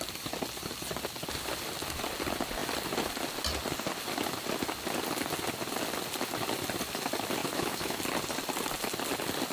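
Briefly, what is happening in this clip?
Steady hiss and patter of rain on a camping tarp, mixed with a steak sizzling in a Lodge cast-iron pan on the burner. A few sharp clicks come from a knife on a steel plate.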